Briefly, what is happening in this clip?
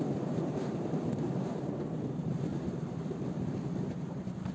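Steady rumble of wind and choppy sea around an outrigger fishing boat.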